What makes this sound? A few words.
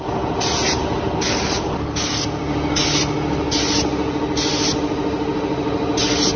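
spray gun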